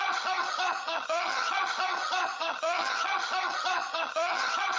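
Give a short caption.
A man's deep, hearty belly laugh going on without a break in a steady run of rhythmic laughs.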